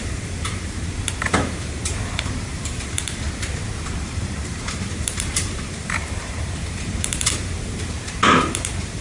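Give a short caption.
Sofirn SP40 flashlight's side switch clicked over and over at an uneven pace, cycling the light through its brightness modes and off, with two louder knocks from handling the light.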